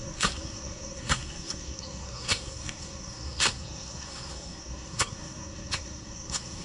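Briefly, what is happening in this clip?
Insects droning steadily at a high pitch.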